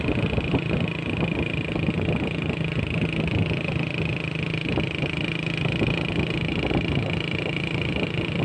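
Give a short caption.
Heavy MAN tractor trucks towing lowbed trailers driving past, their diesel engines running steadily with road noise.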